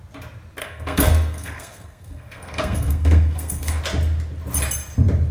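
An apartment door being opened, with a series of clicks, knocks and low thuds.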